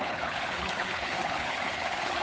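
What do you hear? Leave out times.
Steady rush of water from a pipe pouring into a shallow fish pond, mixed with the splashing of a dense mass of young hybrid magur catfish churning at the surface.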